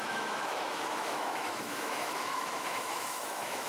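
Kintetsu 30000 series Vista Car limited express train running through the station at speed without stopping: steady loud running and wheel-on-rail noise, growing brighter near the end as the cars pass close by.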